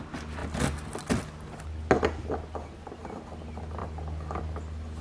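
Scattered clicks and hollow knocks of a plastic bulkhead fitting being handled against a plastic IBC tote and its metal cage, over a steady low hum that stops shortly before the end.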